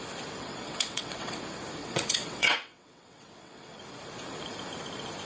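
Small sharp clicks from hands and tools working at a fly-tying vise, a cluster of them near the middle with the loudest about two and a half seconds in, over a faint steady hiss. Right after the loudest click the sound drops out for half a second, then the hiss fades back in.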